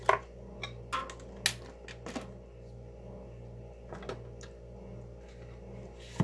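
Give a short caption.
Irregular light clicks and knocks of plastic cups, a plastic pour ring and paint supplies being picked up and set down on a cluttered worktable.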